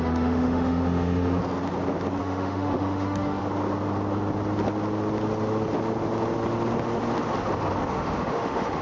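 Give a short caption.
Audi TT's engine heard from inside the cabin under way on a race track, over steady road and wind noise.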